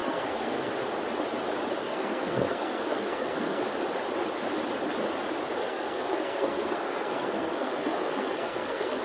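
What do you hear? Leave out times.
Steady rushing of running water.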